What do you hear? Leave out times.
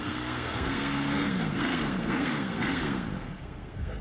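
Motocross bike engine being revved repeatedly, its pitch rising and falling in quick sweeps as the throttle is blipped over and over.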